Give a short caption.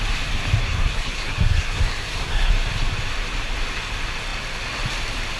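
Steady rushing and splashing of an underground cave stream, with irregular low thumps and rumbles mixed in.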